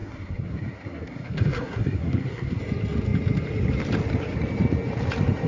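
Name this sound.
e-bike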